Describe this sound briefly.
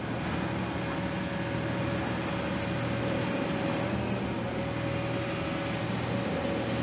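Doosan DX350LC-7 35-tonne crawler excavator working, its diesel engine running steadily with a held whine.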